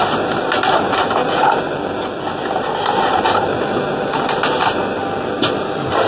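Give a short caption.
Irregular clicks, taps and rustling from handling a foam RC airplane's parts and packaging as the wing is fitted to the fuselage.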